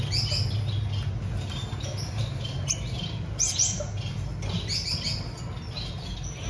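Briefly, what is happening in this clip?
Fledgling finch giving short, high chirps in small clusters, over a steady low hum.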